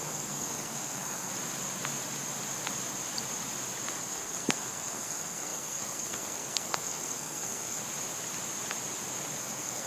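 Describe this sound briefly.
Crickets trilling in a steady high chorus.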